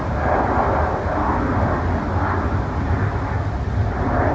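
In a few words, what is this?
knife whittling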